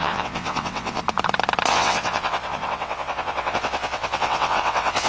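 Automatic gunfire from a machine gun, a fast, even rattle of shots at roughly ten a second.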